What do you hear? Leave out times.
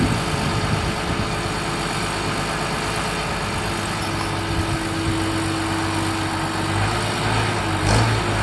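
International tractor's diesel engine running steadily at idle.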